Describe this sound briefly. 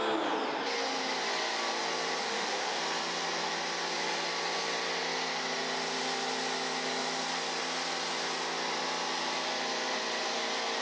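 Vacuum cleaner motor running steadily with a whining tone over a rush of air.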